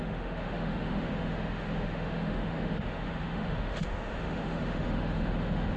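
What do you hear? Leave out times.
Four-wheel-drive vehicle driving on a rough dirt track: steady engine and road rumble.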